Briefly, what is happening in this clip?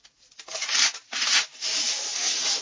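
Metal spatula scraping against a brick wall in a series of short rasping strokes.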